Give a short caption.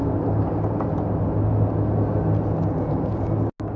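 Steady low machine hum in a tyre workshop, with a few faint light clicks.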